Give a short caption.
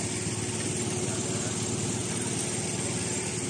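A small engine idling steadily, with an even, fast pulsing drone.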